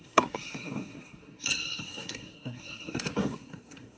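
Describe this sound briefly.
Irregular plastic clicks, knocks and thunks from a car's glove compartment and dash trim being handled and fitted back by hand, with a few short squeaks of plastic rubbing.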